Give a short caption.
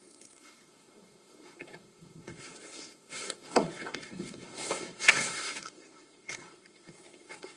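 Light handling noises of soldering a wire onto a small speaker driver's terminal.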